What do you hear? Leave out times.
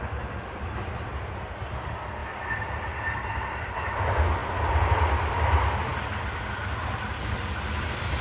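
A Tobu 6050-series electric train approaching on the track from a distance. Its low rumble and rail noise grow gradually louder.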